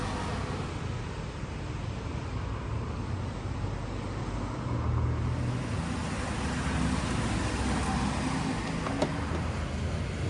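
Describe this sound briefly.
Road traffic: a steady low rumble of vehicle engines and tyres that swells and fades several times as vehicles pass.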